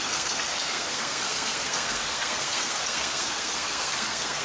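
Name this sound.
rain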